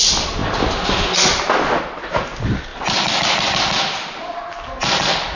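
Airsoft rifle firing a rapid full-auto burst of about nine shots, a little under a second long, about two and a half seconds in, then one or two more quick shots about two seconds later.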